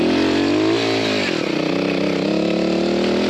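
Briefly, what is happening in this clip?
Trials motorcycle engine heard close from the rider's helmet, revving up and easing off over and over as the bike climbs a muddy hill track.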